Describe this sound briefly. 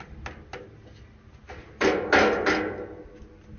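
Metal barbecue cart being knocked by a toddler's hand.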